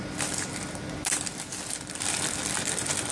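Clear plastic packing bag crinkling as it is handled, with one sharp crackle about a second in.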